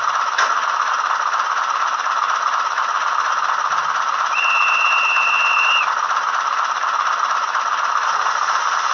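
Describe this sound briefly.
Sound decoder in a model dock shunter locomotive, playing through its small speaker: a steady diesel engine idle.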